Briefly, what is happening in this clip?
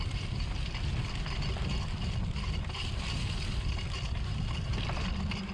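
Wind rumbling on the microphone of a camera carried by a cyclocross rider racing over rough ground, with the bike rattling and a few sharp knocks.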